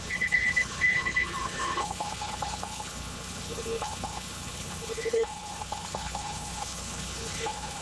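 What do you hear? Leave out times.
Morse code (CW) signals from an amateur radio receiver: several stations keying beeps at different pitches at once, in dots and dashes of varying length, over a steady low hum.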